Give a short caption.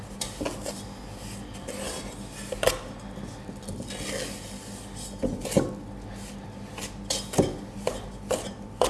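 Wooden spoon scraping round a stainless steel bowl, creaming butter and sugar, with irregular sharp knocks where the spoon strikes the bowl's side.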